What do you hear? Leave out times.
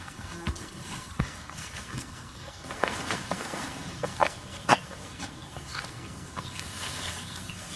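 Irregular footsteps, scuffs and gear rustling of a hiker with a heavy backpack climbing steep stone steps and rock.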